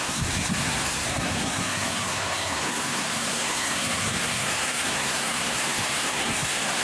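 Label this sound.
waterfall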